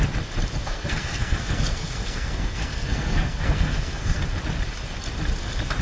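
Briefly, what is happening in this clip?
Wind buffeting the microphone on an open fishing boat: an uneven low rumble, with a few faint light clicks.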